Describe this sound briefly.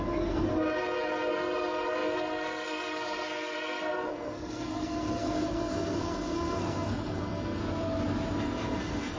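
CSX freight train passing.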